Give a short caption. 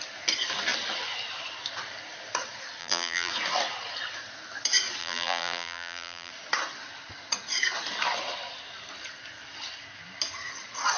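Beef heart and kidney pieces frying in oil in a metal kadhai, with a steady sizzle, while a steel ladle stirs and scrapes them, giving irregular scrapes and clinks against the pan. This is the bhuna stage, browning the meat with salt and garlic-ginger paste.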